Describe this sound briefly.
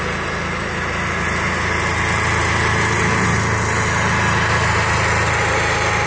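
Buran snowmobile's two-stroke engine running as it passes, growing louder to a peak mid-way.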